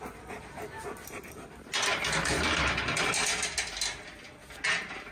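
German Shepherd panting close by: a loud, noisy run of breaths starts about one and a half seconds in and lasts about two seconds, with one more short burst near the end.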